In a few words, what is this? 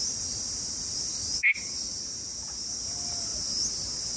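insects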